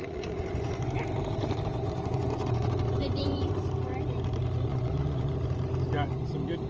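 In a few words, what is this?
outboard motor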